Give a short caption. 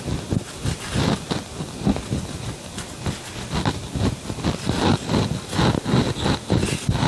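A spoon spreading butter over a paratha on a nonstick tawa.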